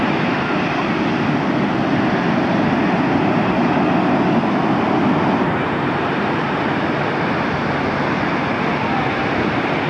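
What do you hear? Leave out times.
Ocean surf breaking on the shore: a steady wash of noise, picked up by a camcorder's built-in microphone.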